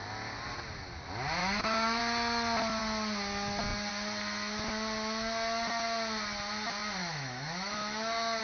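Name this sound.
chainsaw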